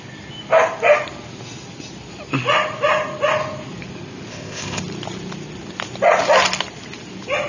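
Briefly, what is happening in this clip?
A dog barking over and over in quick runs of short barks, pausing now and then.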